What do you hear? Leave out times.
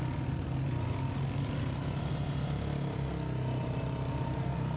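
Four-wheeler (ATV) engine running steadily at riding speed, heard close from the machine's own seat.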